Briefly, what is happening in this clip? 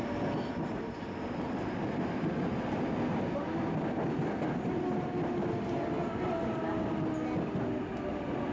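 Yokohama Municipal Subway 3000A train heard from inside the car, running at speed through the tunnel: a steady rumble of wheels on rail with scattered clicks and a thin whine from its Mitsubishi GTO-VVVF traction inverter.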